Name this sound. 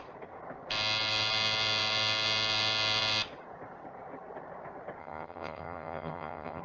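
train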